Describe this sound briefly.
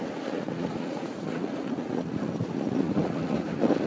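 Wind buffeting a phone microphone during a run down a snowy slope.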